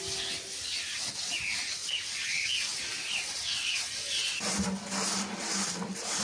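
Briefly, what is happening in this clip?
Scouring pad rubbing in circles over fresh tadelakt lime plaster on a basin, a steady scratchy hiss.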